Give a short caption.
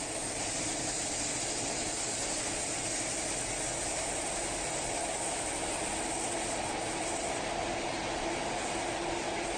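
Passenger train coach running along the track, heard at an open window: a steady rumble of wheels on rails and rushing air.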